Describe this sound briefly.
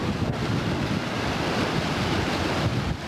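Strong wind blowing across a camcorder microphone.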